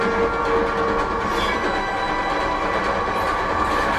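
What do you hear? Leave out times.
Playback of an electroacoustic composition over loudspeakers: a dense, continuous texture of noise and sustained tones.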